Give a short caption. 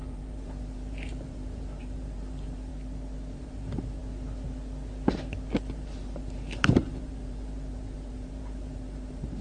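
Central Asian tortoise biting and chewing cucumber.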